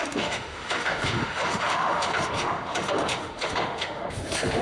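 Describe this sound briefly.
Rapid, uneven metallic clicking of a ratchet handle undoing the cylinder head bolts on a Kia van's diesel engine.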